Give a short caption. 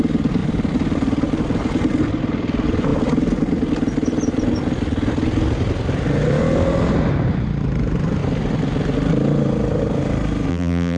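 Honda dirt bike engine running under way over rough ground, its pitch rising and falling as the throttle is worked, picked up by the rider's helmet camera.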